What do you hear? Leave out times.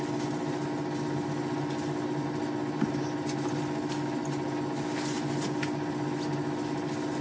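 A steady drone made of several fixed tones.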